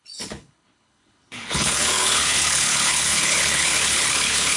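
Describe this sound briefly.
Makita 40V XGT cordless impact tool hammering continuously on its high-torque setting as it drives a long lag screw into timber through a pilot hole.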